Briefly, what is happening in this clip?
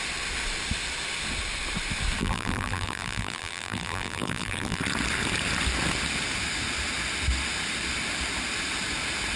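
Steady rush of a waterfall pouring into a canyon pool.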